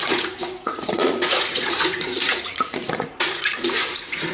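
Water sloshing and splashing as a hand lifts pieces of ash gourd out of a pot of lime water into a steel bowl. A couple of sharp knocks come about a second in.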